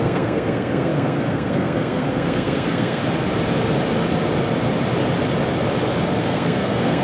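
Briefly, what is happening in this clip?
PDQ LaserWash 4000 touchless car wash spraying water over the car, heard from inside the cabin.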